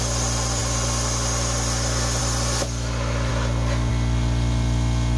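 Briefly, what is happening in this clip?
CNC plasma cutter cutting metal plate: a steady hiss of the plasma arc over a constant low machine hum.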